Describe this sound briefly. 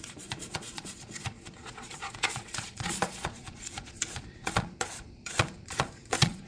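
A drinking glass pressing and tamping graham cracker crumbs into a cheesecake pan: irregular sharp taps and clicks of the glass against the crumbs and the pan, coming in clusters with short pauses between.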